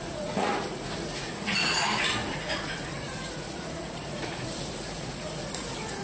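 Chopsticks and a ceramic rice bowl clinking and knocking as someone eats: a knock about half a second in, a few clinks around one and a half seconds in, a light click near the end. Under them, the steady sizzle of horse meat cooking on a tabletop grill plate.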